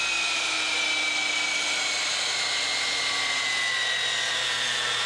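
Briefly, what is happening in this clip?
Circular saw running steadily through a long freehand cut in a 4x6 wooden post.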